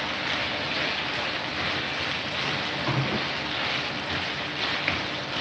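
Chicken and diced bell peppers sizzling in a frying pan on a gas hob while being stirred with a spatula: a steady hiss.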